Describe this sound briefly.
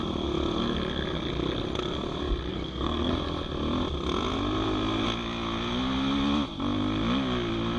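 Dirt bike engine pulling away and running along a muddy trail. Its pitch climbs and drops again and again with throttle and gear changes.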